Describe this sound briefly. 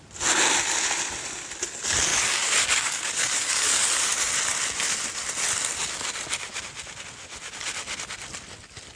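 Dry leaf litter crackling and rustling as gloved hands gather and spread it over a trap set.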